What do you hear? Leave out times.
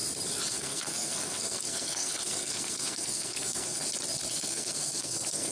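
Steady high-pitched chorus of insects, with frequent small clicks and crackles of food being peeled and eaten by hand.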